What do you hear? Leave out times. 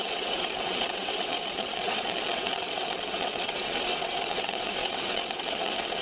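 A Tamiya Ford F350 RC truck's electric motor and gearbox whine steadily as it drives over rough dirt, with the body and chassis rattling. The sound is picked up close-up by a camera mounted on the truck itself.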